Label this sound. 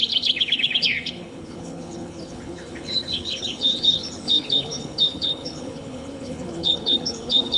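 birds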